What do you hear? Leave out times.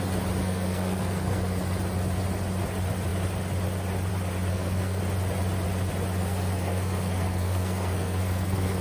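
Kubota DC-70 Plus rice combine harvester's diesel engine running steadily as it cuts standing rice, a constant low drone.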